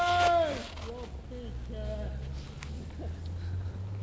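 A person's voice letting out a long, drawn-out shout that rises and falls in pitch, then a few short wordless vocal sounds, over a steady low hum.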